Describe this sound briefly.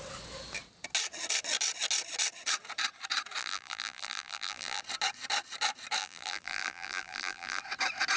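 Jeweler's saw cutting through thin sheet metal held on a wooden board.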